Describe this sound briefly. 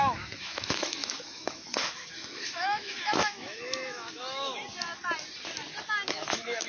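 Children's voices calling out and chattering, with about a dozen sharp, sudden smacks scattered through.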